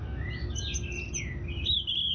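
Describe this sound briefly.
Orange-headed thrush singing a run of short varied phrases: whistled slurs mixed with rapid buzzy rattles, with brief gaps between phrases. A steady low rumble runs underneath.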